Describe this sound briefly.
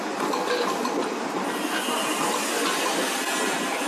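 Automatic rotary aluminium-tube filling and sealing machine running: a steady mechanical clatter with many small clicks and knocks as the turntable indexes and tubes are fed into their holders.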